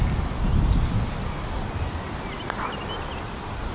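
A single sharp click of a putter striking a golf ball, a little past the middle, against a steady low rumble.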